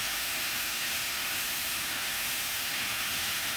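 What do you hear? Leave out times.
K-36 narrow-gauge steam locomotive hissing steam steadily.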